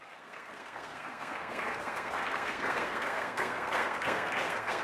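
Conference audience applauding, a dense patter of many hands that grows louder over the first few seconds.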